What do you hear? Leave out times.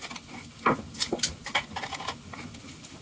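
Scattered small metallic clicks and taps of a screwdriver working the screws of an airsoft gearbox shell and of the metal shell being handled.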